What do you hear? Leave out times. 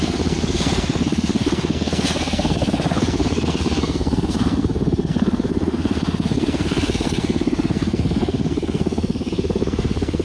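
A boat's motor running steadily.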